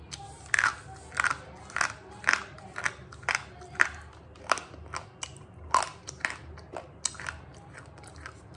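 Slate pencil being bitten and chewed close to the microphone: a run of sharp, brittle crunches, about two a second, over a low steady hum.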